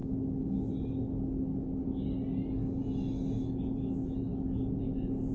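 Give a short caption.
Steady background hum with one droning tone, with faint scattered clicks and rustles above it.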